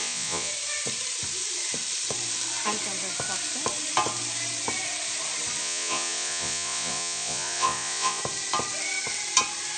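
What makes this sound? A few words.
frying food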